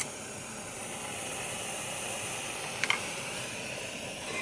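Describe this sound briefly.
Hand filing of a gold bangle with a needle file against a wooden bench pin.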